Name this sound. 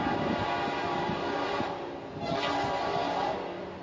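train horn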